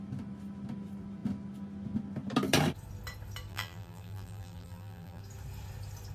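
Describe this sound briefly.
Kitchen sounds during cooking.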